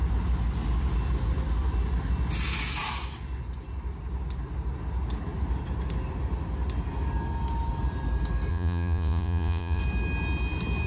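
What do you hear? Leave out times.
A GE ES44AC and ES44DC diesel-electric locomotive pair rolls slowly past at a road crossing, with a heavy, steady engine and rail rumble.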